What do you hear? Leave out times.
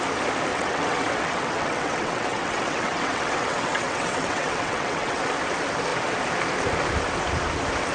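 Flowing river water: a steady, even rushing of current over rocks.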